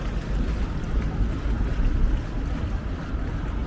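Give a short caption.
City street ambience: a steady rushing noise with a low rumble underneath.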